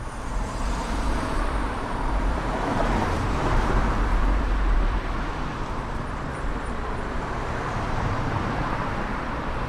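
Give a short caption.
Road traffic passing on a town main road: cars' engines and tyre noise in a steady wash.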